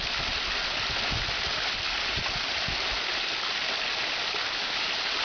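Small waterfall pouring and splashing onto rocks close by: a steady, dense rush of water, with a few brief low thumps in the middle.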